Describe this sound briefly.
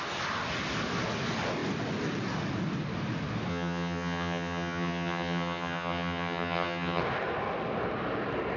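JF-17 Thunder fighter's Klimov RD-93 afterburning turbofan at high power.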